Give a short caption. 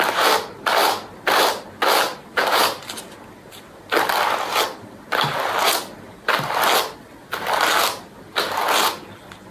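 A pair of wire-toothed hand carders brushing cotton fibres, each pass of the top card making a short scratchy brushing stroke.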